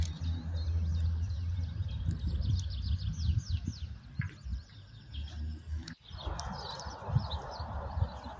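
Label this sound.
birds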